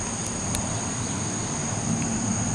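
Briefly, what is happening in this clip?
Insects singing steadily in a continuous high-pitched drone.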